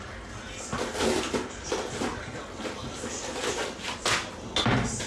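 Kitchen clatter: a run of knocks and clinks of cookware being handled around the stove, the two sharpest knocks near the end.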